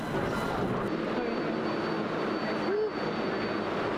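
Loud, steady din of a New York City subway station and 7-line train, a dense rushing rumble with a faint steady high whine joining about a second in.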